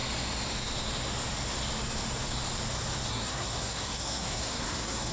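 Steady high-pitched drone of insects, with a low rumble underneath and no distinct clicks or knocks.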